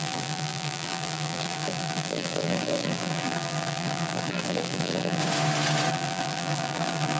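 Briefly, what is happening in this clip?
Food sizzling in hot oil in a carbon-steel wok over a steady background hum, with a metal ladle now and then scraping and clinking against the pan.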